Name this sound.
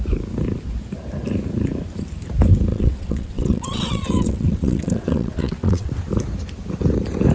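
cat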